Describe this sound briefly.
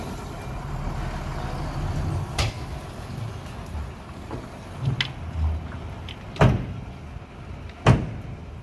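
Dump truck's diesel engine running steadily while its raised bed tips out a load of sand. In the latter part the truck pulls forward and a few sharp bangs sound.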